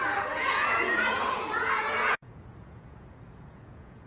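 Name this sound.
children; traffic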